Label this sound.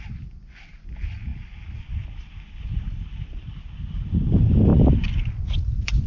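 wind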